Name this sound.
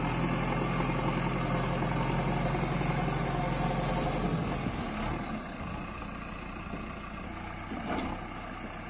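backhoe loader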